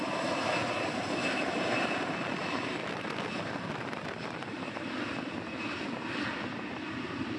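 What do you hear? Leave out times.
Airbus A320's CFM56 turbofan engines spooling up for takeoff.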